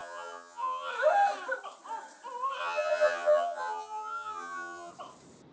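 Newborn baby crying in a run of short, wavering wails, the last one longer and falling in pitch; the sound cuts off abruptly near the end.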